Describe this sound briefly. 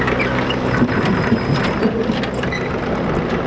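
Mini excavator's diesel engine running steadily as it works onto a trailer's ramps, with scattered short clicks and knocks over it.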